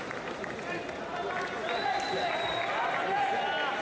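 Many people talking at once, indistinct crowd chatter in a large sports hall. A thin, high steady tone sounds for about a second near the middle.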